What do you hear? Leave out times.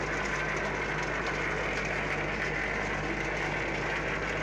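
Steady, loud running noise of a concrete mixer and an interlock-tile vibrating table, a constant low hum under a dense mechanical rattle and rumble.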